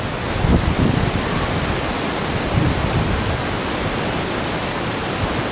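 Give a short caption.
Wind noise on the camera microphone: a steady hiss.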